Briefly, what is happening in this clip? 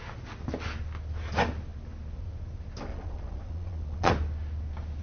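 Power door locks of a 2000 Chevrolet Suburban clunking as the lock/unlock switch is worked: several separate clicks and knocks.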